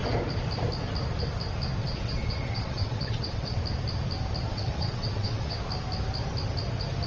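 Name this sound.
insect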